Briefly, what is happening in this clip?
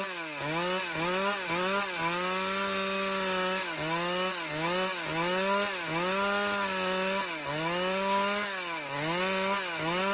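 Stihl MS 381 two-stroke chainsaw cutting angico preto hardwood into boards.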